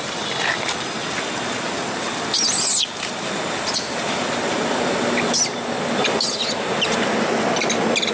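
Baby macaque giving short, high-pitched squeaks: a longer squeal about a third of the way in, then several brief ones.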